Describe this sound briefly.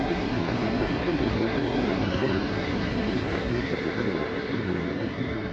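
Deutsche Bahn ICE S electric test train departing and running past on the platform track. Its running noise is steady, with a humming drive tone that shifts in pitch as it picks up speed.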